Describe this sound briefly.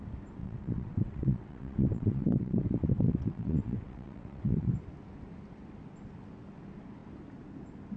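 Wind buffeting the microphone.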